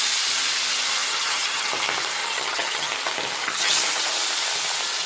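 Salted, turmeric-coated bele (tank goby) fish lowered into hot oil in a kadai and frying with a loud, steady sizzle that starts suddenly as the first fish goes in. It surges again about three and a half seconds in as another fish is added, then eases off near the end.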